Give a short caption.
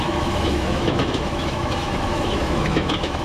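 Gas wok burners running steadily under two woks while metal ladles scrape and clack against the steel, tossing fried rice that hisses as it fries.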